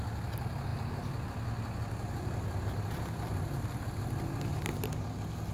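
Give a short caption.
A steady low mechanical hum of an idling engine.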